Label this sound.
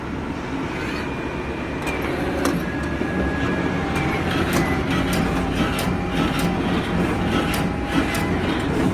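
paper cutter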